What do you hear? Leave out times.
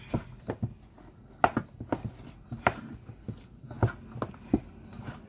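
Dough being kneaded by hand in a stainless steel mixing bowl.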